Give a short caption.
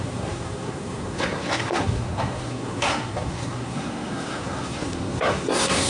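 Clicks and knocks of a food processor's plastic feed-tube pusher and lid being handled and lifted off.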